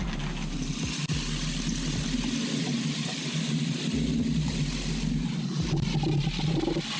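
Motorized garden sprayer running while its wand sprays the plants: a steady motor hum with a hiss of spray over it.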